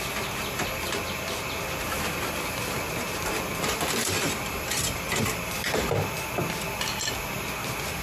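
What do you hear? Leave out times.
Hands working a wire at a camper trailer's metal underframe give scattered sharp clicks and knocks.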